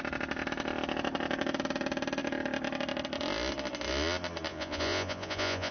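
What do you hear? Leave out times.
Aprilia RX50's 50cc two-stroke single-cylinder engine running shortly after a cold start, ticking over with a steady crackle.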